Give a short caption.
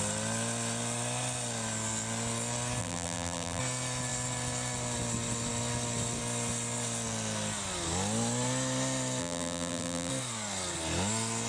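Petrol chainsaw running at high revs while carving wood; its engine note dips and climbs back several times.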